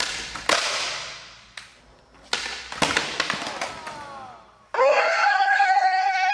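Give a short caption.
Skateboard trick attempts on a concrete floor: sharp board pops and landings with the wheels rolling, in three goes.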